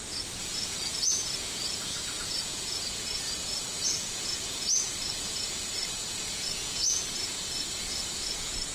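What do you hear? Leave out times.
Insect chorus.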